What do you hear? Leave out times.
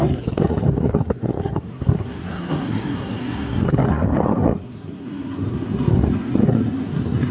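Motorcycle engine running as it is ridden along a road, with heavy wind buffeting on the microphone.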